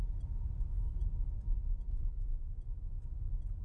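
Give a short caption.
Steady low rumble of a car's engine and tyres on the road, heard from inside the moving car.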